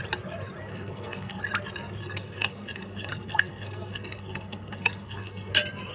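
Metal spoon stirring powdered sugar into a little water in a glass bowl to dissolve it, with a scatter of light clinks of the spoon against the glass and one louder clink near the end. A low steady hum runs underneath.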